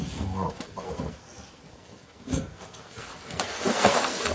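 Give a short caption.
Someone rummaging through boxes.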